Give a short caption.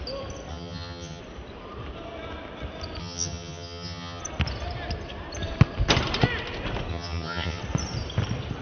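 Indoor futsal match in a sports hall: the ball being kicked and bouncing on the hard hall floor in scattered knocks, with players' and spectators' shouts echoing in the hall.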